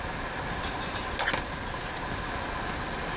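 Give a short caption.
Portable gas cassette stove burner running steadily under a pot of boiling water.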